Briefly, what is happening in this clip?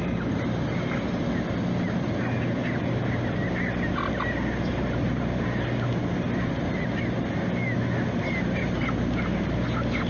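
Birds calling.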